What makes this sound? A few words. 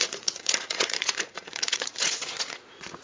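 packaging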